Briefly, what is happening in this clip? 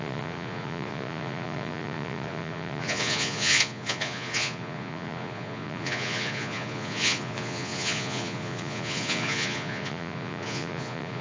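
Restaurant kitchen sounds: a steady low mechanical hum, with dishes and utensils clattering now and then.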